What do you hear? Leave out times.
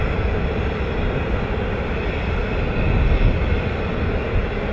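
Steady, even rumble of bulk-handling machinery: the conveyors of an iron ore stacker-reclaimer and ship loader running.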